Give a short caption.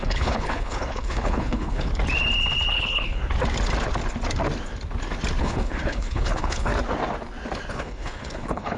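Downhill mountain bike ridden fast over a rough track: continuous knocking and rattling of tyres, frame and chain over rocks and roots, with rushing air noise.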